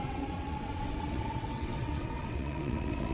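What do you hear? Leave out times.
Nankai 8300 series electric train pulling out and accelerating. Its traction inverter whines in several tones that rise slowly in pitch, over steady wheel-and-rail rumble.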